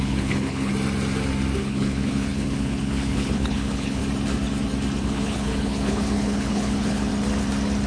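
Sailing catamaran's engine running steadily as the boat motors under way, a constant even drone with no change in speed.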